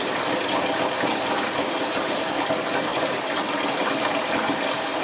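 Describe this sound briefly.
Thin stream of tap water running steadily into a stainless steel sink, with a few faint clicks over it.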